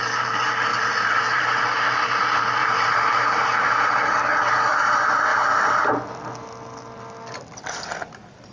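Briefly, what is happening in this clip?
Espresso machine steam wand frothing milk in a stainless steel pitcher.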